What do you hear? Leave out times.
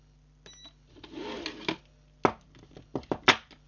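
A heavy brass Hamburger-Eight-style handcuff being handled and set down on a table.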